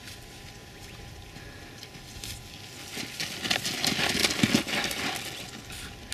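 Quick hoof steps and scuffling on dry, gravelly ground as a European mouflon ewe rushes past, a clatter of rapid patters about three to five seconds in.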